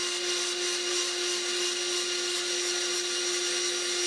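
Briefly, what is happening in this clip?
Small bench milling machine's motor and spindle running steadily at high speed, a tiny end mill cutting lengthwise along a model rail profile as the table is cranked.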